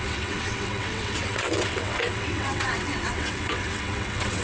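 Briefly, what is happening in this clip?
Canon imageRUNNER iR5000 photocopier running with a steady low hum.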